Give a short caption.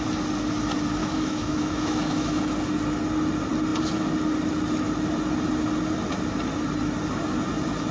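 JCB backhoe loader's diesel engine running at a steady speed with a constant hum while the rear bucket digs, with a couple of faint knocks.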